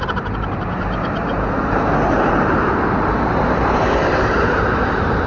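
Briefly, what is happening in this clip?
Road traffic going past.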